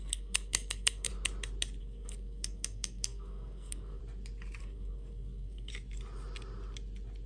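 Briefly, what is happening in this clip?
Small plastic dolls and their moulded plastic clip-on dresses being handled.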